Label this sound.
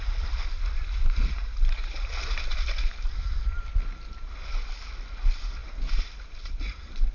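mud splashing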